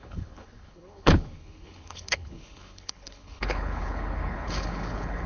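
A few sharp clicks in a quiet spot. Then, starting abruptly about three and a half seconds in, the steady low hum of a car running.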